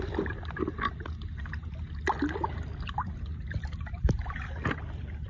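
Muddy pond water splashing and sloshing against an earth bank, with scattered light clicks and taps and one sharper knock near the end.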